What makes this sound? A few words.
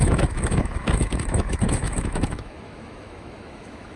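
wind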